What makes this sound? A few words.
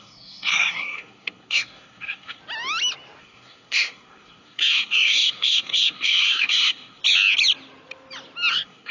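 parakeet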